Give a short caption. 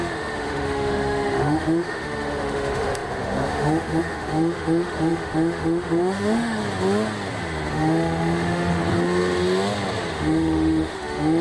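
Arctic Cat snowmobile engine revving in short bursts as the sled pushes through deep powder.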